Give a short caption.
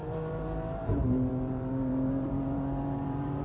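BMW M3 G80's twin-turbo inline-six under hard acceleration at very high speed, heard from inside the cabin.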